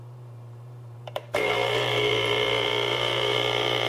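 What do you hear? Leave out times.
Hotel coffee maker: a few clicks over a faint steady hum.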